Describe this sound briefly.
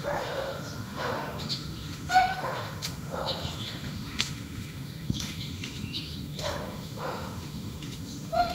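Short, pitched animal calls repeated irregularly, well over a dozen times, over a faint steady background noise.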